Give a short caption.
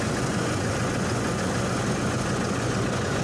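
Case 115C tractor's diesel engine idling steadily, heard close up at the open engine bay, with a constant low hum.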